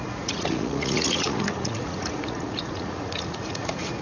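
Water sloshing and trickling as a plastic gold pan is swirled and dipped in a tub of water to wash out creek material, with a louder splash near the end as the pan is lifted.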